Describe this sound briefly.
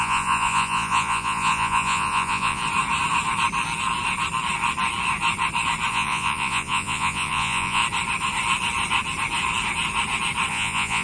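Chorus of many frogs calling at once, a dense, steady, unbroken din with no pauses.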